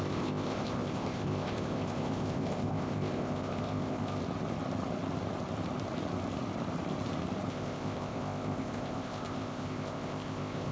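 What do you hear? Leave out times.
Heavy rain pouring steadily onto wet paving, an even hiss of falling water.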